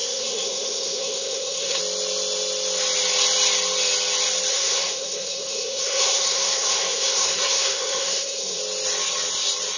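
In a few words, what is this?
belt grinder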